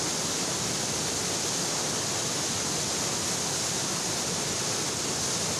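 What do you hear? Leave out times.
Fast mountain river rushing through whitewater rapids over rocks: a steady, unbroken hissing rush of churning water.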